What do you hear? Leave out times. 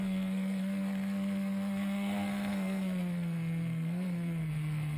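Ford Kent 1600 four-cylinder engine of a Swift SC92 Formula Ford racing car, heard on board at full throttle.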